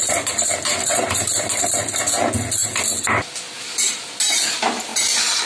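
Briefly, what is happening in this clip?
Metal spoon stirring cut potatoes in a steel kadhai, with quick repeated clinks and scrapes against the pan.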